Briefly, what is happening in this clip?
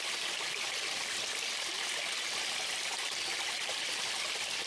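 Stream water flowing and trickling steadily.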